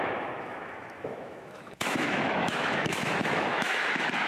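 Shotgun shots at a flushed pheasant. The long, rolling echo of one shot fades away, then a second shot goes off about two seconds in, and its echo rolls on loudly before slowly dying away.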